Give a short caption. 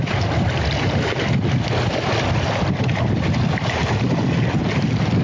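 Strong wind buffeting the microphone, a steady low rumbling noise throughout.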